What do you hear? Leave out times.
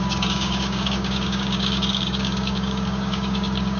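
Antique tractor engine running steady, belt-driving the spinning blade of a Foley Belsaw M14 circular sawmill with a faint whine while the blade turns free between cuts.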